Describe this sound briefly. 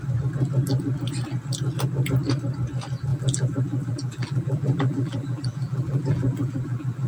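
A person chewing chicken adobo close to the microphone, with many small clicks, over a steady low hum.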